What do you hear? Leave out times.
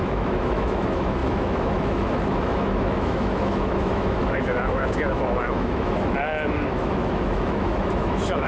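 Loud, steady machinery noise with a constant low hum from refrigeration plant running nearby. Faint voices and other brief sounds come and go over it.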